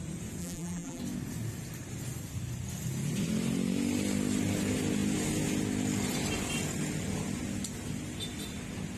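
A motor vehicle engine that rises in pitch as it picks up speed about two and a half seconds in, runs steadily and loudest for a few seconds, then eases off.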